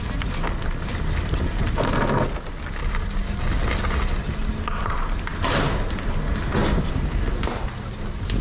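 A kart rolling slowly over gritty asphalt and onto a steel chequer-plate floor, its tyres and chassis giving a steady low rumble. Two louder scraping bursts come about two and five and a half seconds in.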